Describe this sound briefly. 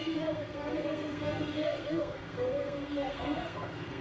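A man's voice vocalising throughout without clear words, its pitch wavering, over a steady hum.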